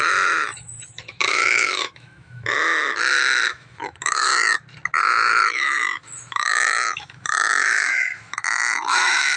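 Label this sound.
crow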